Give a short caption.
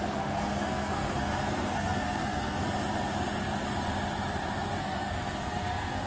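A Fendt IDEAL 10T combine running steadily under load as it harvests wheat: its MAN 16.2-litre engine and threshing gear make a steady heavy drone.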